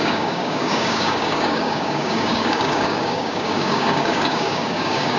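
Carbonization furnace machinery running steadily: a dense mechanical rumble and rattle with a steady hum underneath.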